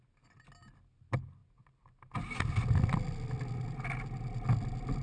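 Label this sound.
vehicle engine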